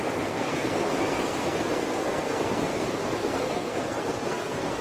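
Diesel-hauled passenger train running steadily, a continuous rumbling rush mixed with wind and surf, with no distinct horn or clanks standing out.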